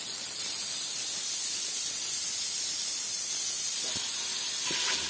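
Steam hissing steadily out of an aluminium pressure cooker's vent as its pressure is let off before the lid is opened, easing near the end.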